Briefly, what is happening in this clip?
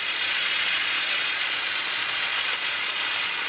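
Automatic air carbon arc gouging: a jointed carbon electrode fed by a converted Lincoln LT-7 tractor, with its arc and compressed-air jet blowing molten steel out of a plate.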